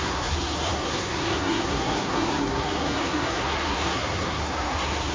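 A steady machine drone with a constant hum that does not change.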